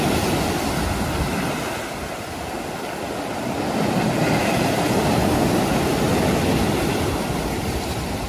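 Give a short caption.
Sea waves breaking over rocks and washing up a sandy beach.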